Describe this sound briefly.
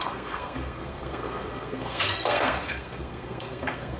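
Kitchenware clinking and knocking as measuring cups and utensils are handled to measure out flour.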